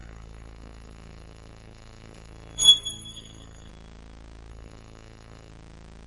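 A low, steady soundtrack drone. About two and a half seconds in, a sudden loud, high-pitched ringing sting cuts in and fades over about a second.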